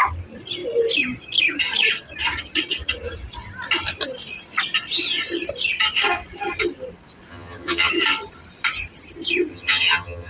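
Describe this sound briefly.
Small birds chirping busily in many short, high calls, with doves cooing low underneath.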